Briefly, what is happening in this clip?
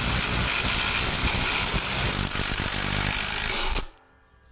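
Skil and Milwaukee brushless impact drivers hammering at once, driving 3-inch lag screws into a wooden beam through 1/2-inch sockets.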